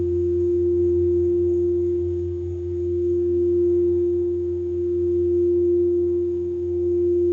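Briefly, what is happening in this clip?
Crystal singing bowls sounding long, steady tones that pulse slowly in loudness as they are played with a mallet.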